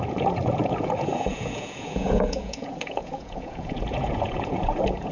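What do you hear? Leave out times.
Scuba diver's breathing through a regulator, heard muffled through an underwater camera housing: continuous bubbling and gurgling.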